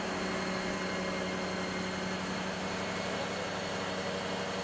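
Machinery running steadily with a constant low hum over an even rushing noise, unchanging throughout.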